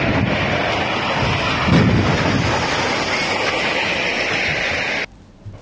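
A concrete span of a cable-stayed bridge collapsing into a river: a continuous loud rumble of falling structure, with a heavier crash about one and a half seconds in. The sound cuts off suddenly near the end.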